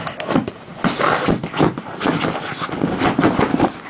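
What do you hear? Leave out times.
A pug scuffling with a pillow on carpet.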